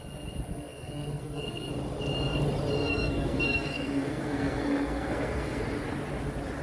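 Level-crossing warning bell dinging about twice a second, stopping about four seconds in, while a low rumble swells, loudest in the middle.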